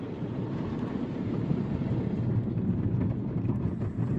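Automatic car wash working over the car, heard from inside the cabin: a steady noise of water spray and cloth brushes beating against the glass and body.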